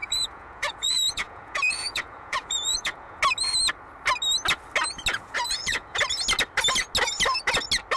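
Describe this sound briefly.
Peregrine falcon giving courtship calls at the nest ledge.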